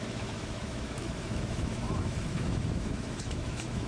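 Sportfishing boat's diesel engine running with a steady low drone, wind buffeting the microphone, and a few short sharp clicks near the end.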